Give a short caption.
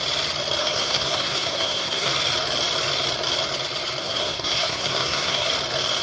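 Electric hand blender whipping egg white and sugar into meringue in a tall beaker: a steady motor whir.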